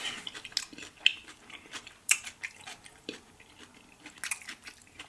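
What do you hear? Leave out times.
Close-up chewing of a crunchy hard taco shell: repeated sharp crackles and crunches with wet mouth sounds.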